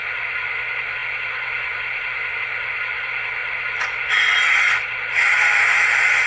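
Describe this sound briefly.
Model V60 diesel shunting locomotive's recorded engine sound, played through its small onboard speaker.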